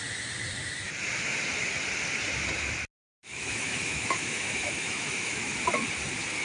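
Steady hiss of river water pouring over a low dam and foaming below it. The sound cuts out for a moment about halfway through, and a couple of faint short chirps come near the end.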